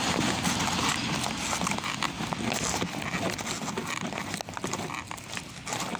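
Footsteps on snow-covered ground: a run of short, irregular steps.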